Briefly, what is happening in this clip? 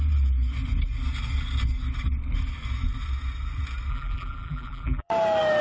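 A car engine drones low and steadily while driving.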